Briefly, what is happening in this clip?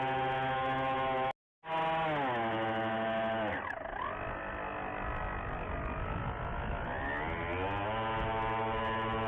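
A cardboard RC model boat's small motor running steadily at one pitch.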